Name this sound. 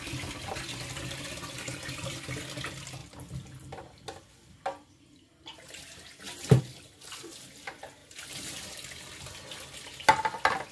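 sink tap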